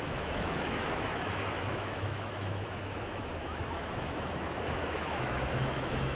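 Steady wash of waves on a sandy beach, with a low rumble underneath.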